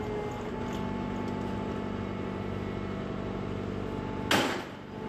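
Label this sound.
boat crane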